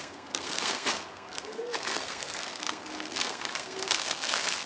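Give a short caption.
Plastic packaging crinkling and rustling as parcels are handled and opened: courier mailer bags and clear plastic wrap.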